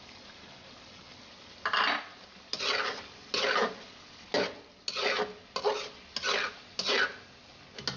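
Metal spatula stirring chicken curry in a metal karahi as yogurt is mixed in. A low, steady sizzle is followed by about eight quick scraping strokes against the pan.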